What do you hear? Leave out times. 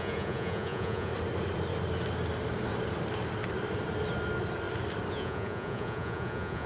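Electric motors and gearboxes of scale RC crawler trucks whining faintly as they climb a dirt mound, over a steady low rumble.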